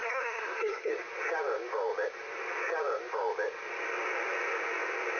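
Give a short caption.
Yaesu FT-840 HF receiver in upper sideband on 5505 kHz: a steady, narrow-band hiss of shortwave noise.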